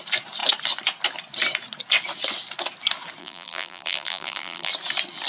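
A quick, irregular run of light clicks and taps, several a second.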